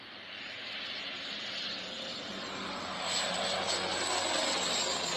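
A Canadair amphibious water bomber's engines grow louder as it passes low overhead, with a faint high whine. About three seconds in, its dropped water load comes down in a loud rushing hiss.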